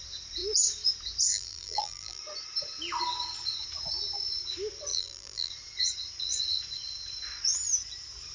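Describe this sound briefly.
Amazon rainforest ambience: a steady high-pitched hum with many short chirps and calls from birds and other animals scattered throughout.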